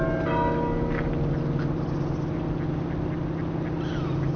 A detailed recording of wildlife and suroundings at the bend of the River Coquet as it leaves the cozy village of Warkworth, Northumberland.
Recorded on an early Saturday afternoon in the Spring 2015.
Morpeth, UK